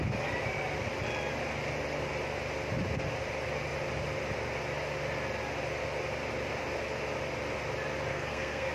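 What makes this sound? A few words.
background hum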